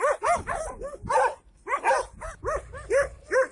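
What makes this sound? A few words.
dog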